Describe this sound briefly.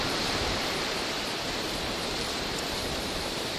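Steady wind rumble on the microphone of a camera mounted on a moving bicycle, with the hiss of surf breaking along the shore behind it.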